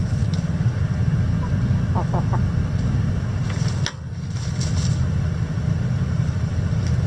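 Chickens pecking and scratching in coop litter, with a few short soft clucks, over a steady low rumble. A single sharp click comes about three and a half seconds in.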